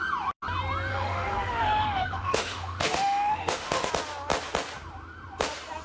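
Vehicle siren wailing, its pitch sweeping up and down about twice a second, cut off for an instant about half a second in and then sounding as several overlapping sweeps. From about two and a half seconds in, a rapid string of around ten sharp bangs.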